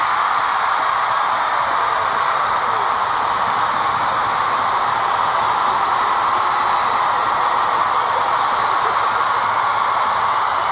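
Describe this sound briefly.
Arena concert crowd screaming and cheering as a steady wall of noise.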